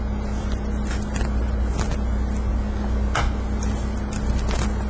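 A few small, sharp clicks and taps as fingers work tiny antenna connectors onto a laptop's Intel 6230 mini-PCIe Wi-Fi card; the sharpest click comes about three seconds in. A steady low hum runs underneath.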